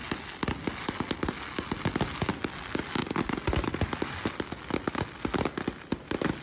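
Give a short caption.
Aerial fireworks display.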